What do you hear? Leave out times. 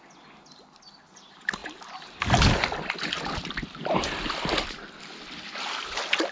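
A hooked salmon splashing and thrashing at the surface while being played on rod and line.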